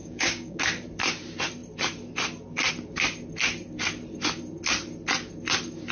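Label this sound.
pepper mill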